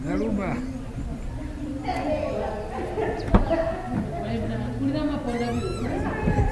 Sikalenge, Binga, Zimbabwe - sounds of the bush...
… I wanted to capture the peaceful sounds of the bush in Sikalenge before our meeting with the Women’s Forum started… but it turned out not all that peaceful…